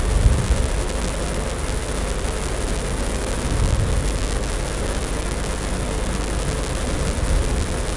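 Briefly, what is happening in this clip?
Onions, green chillies, curry leaves and ginger paste frying in hot oil in a kadai: a steady sizzle.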